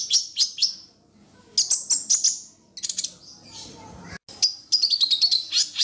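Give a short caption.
Crimson sunbird (burung konin) singing: rapid high-pitched trills and fast runs of sharp chip notes, with brief pauses between phrases.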